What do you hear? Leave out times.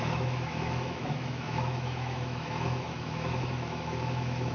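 JCB 3DX backhoe loader's diesel engine running steadily under load while its backhoe bucket works at a brick wall.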